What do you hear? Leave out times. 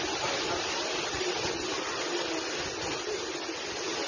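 Waterfall pouring steadily: an even, unbroken rush of falling water.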